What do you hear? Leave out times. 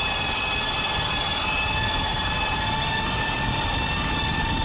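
Homemade electric outboard, an HRS 775 brushed drill motor and gearbox driving an 8x4 model aircraft propeller, running at steady speed with an even high whine. Low wind rumble on the microphone underneath.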